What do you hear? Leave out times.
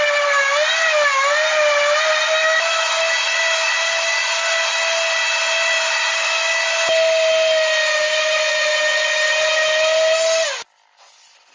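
Random orbital sander running steadily on a fir shelf board: a loud, high whine over the hiss of sanding.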